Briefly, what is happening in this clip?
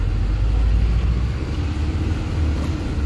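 Cabin noise of a Mitsubishi Delica's 2.5-litre 4D56 diesel driving over a rough off-road race track: a heavy, uneven low rumble of engine and body.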